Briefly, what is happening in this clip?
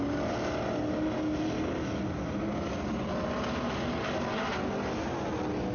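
Several dirt modified race cars' V8 engines running hard around a dirt oval, several engines overlapping, their pitch rising and falling as they lap through the turns.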